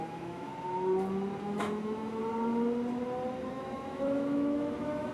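DB class 425 electric multiple unit accelerating, its traction inverters and motors whining in several tones that climb steadily in pitch, over the rumble of the wheels, heard from the driver's cab. A single sharp click comes about two seconds in.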